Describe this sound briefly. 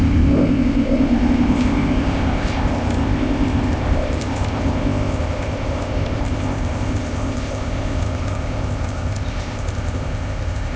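Rhaetian Railway electric trains.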